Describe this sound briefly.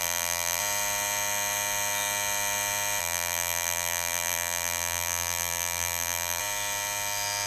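Electric shaver running with a steady buzz.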